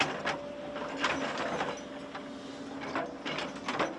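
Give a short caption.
Crawler excavator working on earth: its engine running with a steady hum under irregular metallic clanks and scrapes as the bucket works the soil.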